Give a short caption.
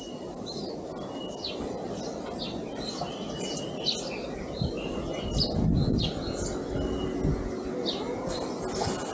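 Small birds chirping in short, scattered calls over a steady low background hum.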